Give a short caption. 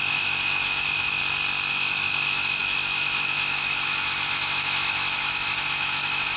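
Workzone Titanium 20 V cordless air compressor running steadily while pumping up a flat car tyre: a steady motor drone with a high whine.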